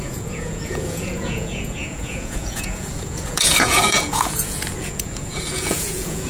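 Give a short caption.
A curved knife paring the skin off a green papaya.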